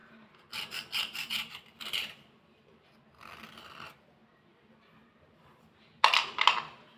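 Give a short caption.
A metal file scraping along a white slate pencil in runs of quick, dry strokes.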